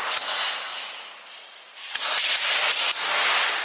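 Airsoft gun firing two rattling bursts in a concrete warehouse: one right at the start, lasting about a second and a half, and another starting about two seconds in and fading out near the end.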